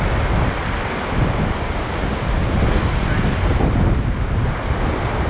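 Wind buffeting the microphone, with waves breaking on the shore behind it; a steady, rough rush with no distinct events.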